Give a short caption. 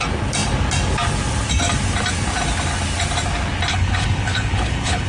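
Steel parts of a metal bracket being handled.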